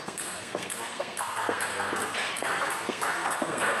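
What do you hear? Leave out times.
Table tennis balls clicking irregularly off tables and bats, with voices in the background.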